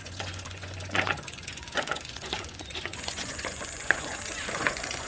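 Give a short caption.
Outdoor ambience.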